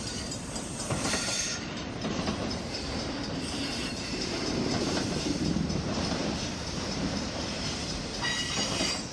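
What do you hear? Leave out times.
Autorack freight cars rolling past close by: a steady loud rumble of steel wheels on rail, with repeated clacks as the wheels cross rail joints.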